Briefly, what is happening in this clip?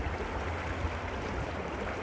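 Shallow rocky river flowing over stones: a steady rushing babble of water, with an uneven low rumble underneath.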